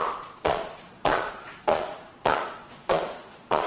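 Sneakered feet landing on a hardwood floor in repeated two-footed hops, a thud about every two-thirds of a second, seven landings in all.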